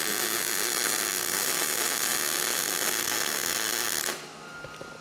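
Gas-shielded MIG welding arc crackling steadily for nearly five seconds as a bead is laid on steel tubing, then cutting off suddenly when the weld is finished; a faint hum remains afterward.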